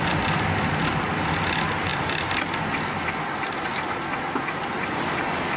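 Steady hiss of background noise with scattered faint clicks and ticks, a sharper tick about two and a half seconds in and another near four and a half.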